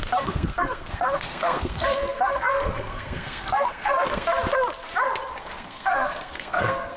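Coon-hunting dog barking over and over, two to three barks a second, with a few longer drawn-out calls in the second half. Footsteps crunch through the undergrowth underneath.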